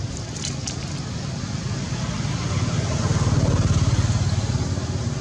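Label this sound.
traffic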